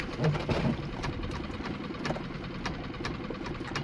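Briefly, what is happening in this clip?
Small boat's engine running steadily with an even rapid ticking, under a few louder clattering knocks as a wet lobster pot is hauled over the side and onto the deck.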